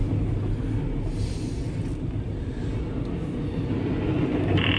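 CSX intermodal freight train passing a grade crossing: a steady low rumble of wheels on rail, heard from inside a car. A high steady squeal comes in near the end.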